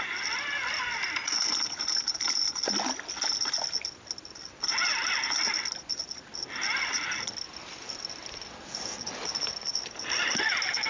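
A fishing reel is wound in short spells with a wavering whine, pausing in between, while a small hooked fish splashes at the surface, with a few sharp splashes or knocks along the way.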